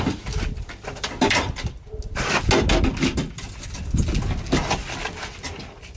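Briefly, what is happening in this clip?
A garden hoe digging and turning soil mixed with organic waste in an old bathtub.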